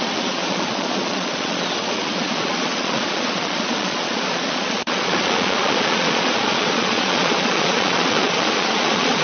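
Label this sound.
waterfall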